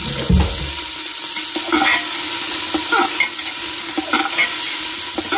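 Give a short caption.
Cauliflower florets sizzling steadily in an aluminium pressure cooker.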